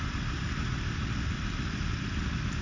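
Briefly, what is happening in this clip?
Motorcycle engines running at low speed in a close column of bikes, heard from one of the bikes: a steady low rumble.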